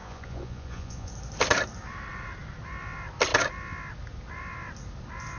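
A crow cawing five times in a slow, even series. Two short bursts of rapid clicks, louder than the calls, come about one and a half and three and a half seconds in: the camera's shutter firing in bursts.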